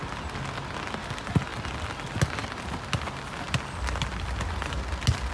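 A few light knocks spaced under a second apart, then one sharp, loud knock about five seconds in, over faint steady outdoor noise on a football pitch.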